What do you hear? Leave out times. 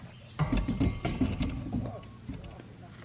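Scattered knocks and clatter of a welded steel tube frame being handled and carried.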